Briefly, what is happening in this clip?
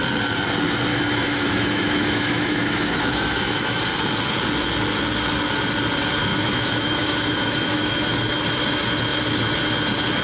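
SilverCrest electric mini chopper motor running, blending mint and coriander leaves with green chillies into a paste: a loud, steady whine over a rushing, grinding noise.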